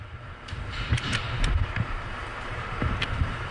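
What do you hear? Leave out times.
Handling and movement noise from a body-worn camera: scattered knocks, scuffs and footsteps over a low rumble.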